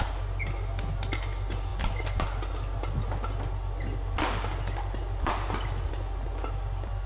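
Badminton rackets striking a feathered shuttlecock in a doubles rally: a few sharp, separate cracks, the loudest about four and a half and five and a half seconds in. A steady low hum runs under them.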